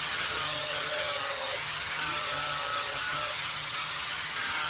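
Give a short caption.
Angle grinder with an abrasive disc grinding a steel knife blade, a steady harsh grinding hiss over the motor's whine.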